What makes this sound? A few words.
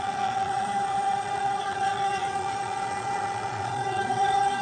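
blower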